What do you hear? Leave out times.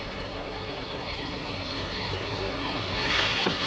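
Railway train running, its rumbling noise slowly growing louder.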